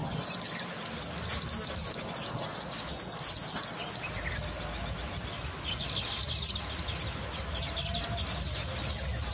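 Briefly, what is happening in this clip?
Baya weaver colony chattering.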